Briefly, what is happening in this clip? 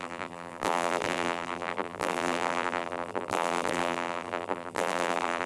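Standard Fireworks 'Space Fight' 12-shot barrage cake firing.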